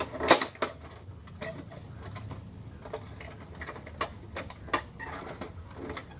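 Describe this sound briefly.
Irregular clicks, taps and rattles of hands handling the plastic parts inside an Epson L210 inkjet printer with its scanner unit lifted, with a few sharper knocks among them.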